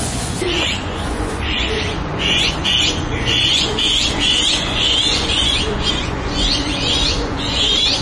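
Many small birds chirping noisily together, with short, high calls coming thick and fast and overlapping.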